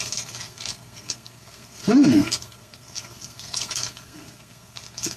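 A man chewing gummy candy, with soft wet mouth clicks and crackles, and one short voiced "mmm" about two seconds in.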